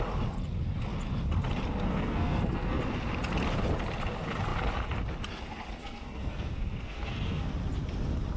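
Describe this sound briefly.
Wind buffeting the microphone of a GoPro on a downhill mountain bike riding a dirt singletrack, with the tyres rolling over the dirt and the bike rattling over the bumps.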